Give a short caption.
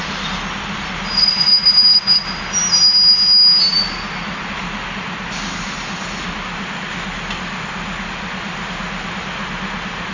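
SRT diesel railcar train pulling into a halt and braking to a stop: the underfloor diesel engines hum steadily under the noise of the wheels on the rails.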